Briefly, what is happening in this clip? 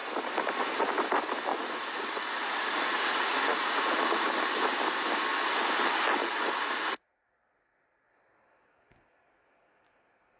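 Motorboat running fast at sea: wind buffeting the microphone and the rush of the churning wake, with the engine underneath.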